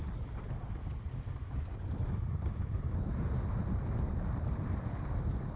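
Wind buffeting the microphone of a camera on a windsurfer, with water rushing under the board as it sails. A steady, heavy rumble that grows a little louder about two seconds in.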